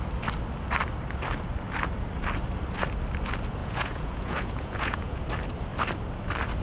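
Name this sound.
footsteps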